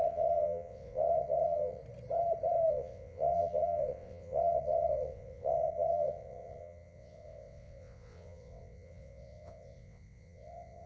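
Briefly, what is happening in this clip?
Spotted dove cooing.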